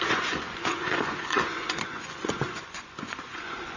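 Footsteps on loose rock and gravel, an irregular run of short scuffs and clicks, a couple to the second.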